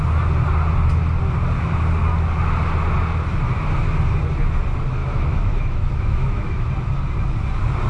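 A bus's engine running and its road noise heard from inside the cabin while it drives: a steady low engine hum under a broad hiss. The engine's low note eases a little about two and a half seconds in.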